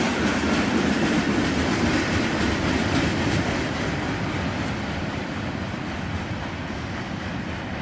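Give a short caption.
CSX freight train's gondola cars rolling past, steel wheels clacking rhythmically over the rail joints.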